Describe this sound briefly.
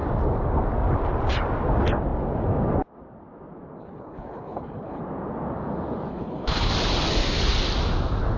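Whitewater rapids rushing and splashing loudly around a kayak, close on a boat-mounted camera microphone.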